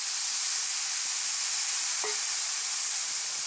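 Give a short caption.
Onions in oil in a wok sizzle quietly with a few light clicks.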